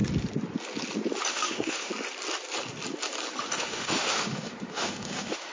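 Plastic packaging crinkling and rustling as a new tripod is unwrapped by hand, an irregular run of crackles.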